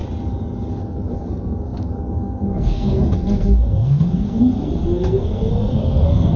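HESS Swisstrolley 4 articulated trolleybus running on electric power over a low rumble. About halfway through, its electric traction motor's whine climbs steadily in pitch as the trolleybus accelerates.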